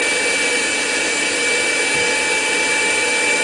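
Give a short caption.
Electric heat gun (paint stripper) running steadily, its fan blowing hot air with a steady high-pitched whine.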